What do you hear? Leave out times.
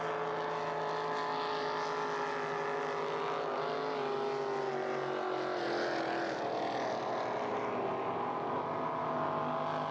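Racing powerboat engines running flat out as the boats speed past, a steady loud drone of several engine notes.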